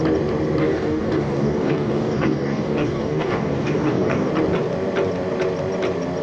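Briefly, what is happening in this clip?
Machinery running steadily.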